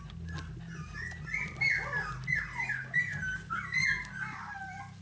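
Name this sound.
puppy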